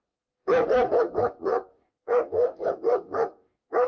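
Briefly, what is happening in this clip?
A dog barking.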